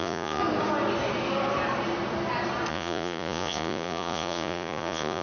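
Steady background hum with a couple of light metallic clicks, from a steel watch case-back opener wrench gripping and turning on the watch's screw-down back, about three and a half and five seconds in.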